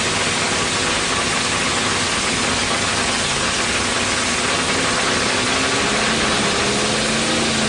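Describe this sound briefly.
Top fuel dragster's supercharged nitromethane-burning V8 running loudly under a heavy rushing hiss.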